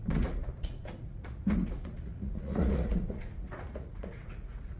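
A few dull knocks and thuds, the loudest nearly three seconds in, with a low hum over the first second.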